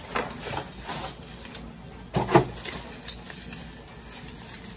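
Handling noise from unboxing a camera tripod: the cardboard box scrapes and rustles as the bubble-wrapped tripod is slid out, with one louder thump about two and a half seconds in.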